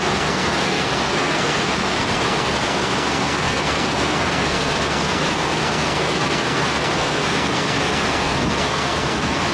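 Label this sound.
boat engine and water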